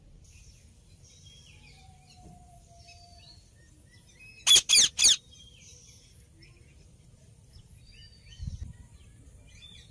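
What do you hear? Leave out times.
Indian ringneck parakeets screeching.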